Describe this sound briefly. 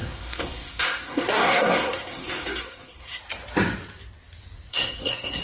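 Clutch friction plates and steel plates of a Mondial Drift 250 motorcycle engine being slid one after another onto the clutch basket: repeated light metallic clinks and clatter, some with a short ring.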